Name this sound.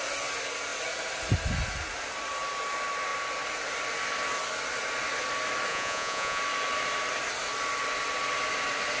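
hair dryer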